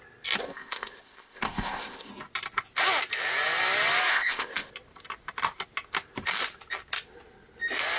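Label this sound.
impact driver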